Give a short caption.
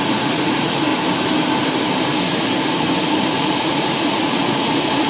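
Steady aircraft noise heard from inside the cabin in flight: an even rushing hiss of engine and airflow with a faint steady hum, unchanging throughout.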